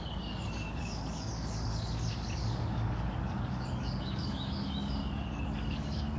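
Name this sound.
bird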